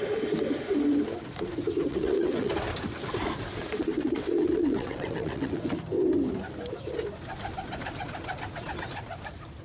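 Lebanon pigeon cock on his nest cooing in low, repeated bouts, busiest in the first half and dying away after about seven seconds.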